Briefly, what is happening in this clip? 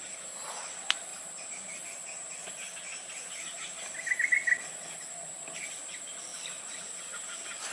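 Tropical forest insects keep up a steady high-pitched drone, broken by three short bursts of rapid chirping trills.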